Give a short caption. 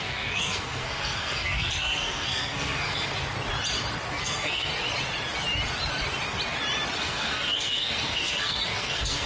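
Many wild birds chirping and calling at once, a busy chorus of short, high chirps over a low rumble of wind or handling noise on the microphone.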